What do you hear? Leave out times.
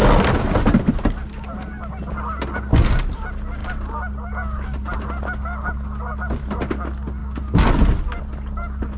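Dodge 5500 wrecker running steadily while its winches start pulling a pickup out of the lake ice, with several sharp cracks and knocks along the way.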